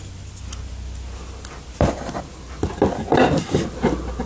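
A few light knocks and clicks as steel calipers are handled and set against the edge of a Valchromat (coloured MDF) board in a cardboard box, the loudest cluster a little after three seconds in, over a faint low hum.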